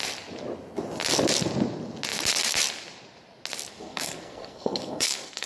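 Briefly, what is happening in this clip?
New Year's Eve fireworks and firecrackers going off: several quick strings of sharp cracking bangs.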